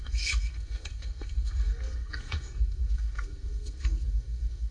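Scattered light clicks and taps from an Arrma Senton RC truck's plastic chassis and suspension as hands press and handle it on a table, over a steady low hum.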